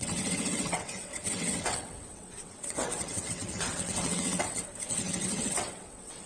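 Industrial lockstitch sewing machine stitching piping onto cloth, running in short runs of a second or two and stopping and starting several times; it falls quiet about five and a half seconds in.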